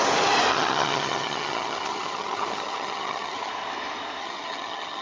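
Indian Railways express passenger coaches running past at speed, their wheels loud on the rails. The noise drops about a second in and then fades steadily as the train pulls away.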